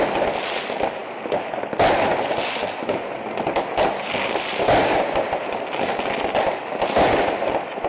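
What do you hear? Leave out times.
Massed fireworks, with rockets and firecrackers going off at once.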